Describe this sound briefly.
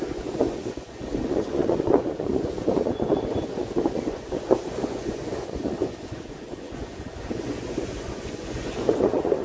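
Wind gusting on the microphone on the deck of the passenger ship KM Leuser under way, over a steady rush of sea and ship noise.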